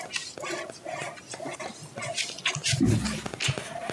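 Footsteps and handling noises of a person walking up to a podium, with scattered soft clicks and a brief low voice sound about three seconds in.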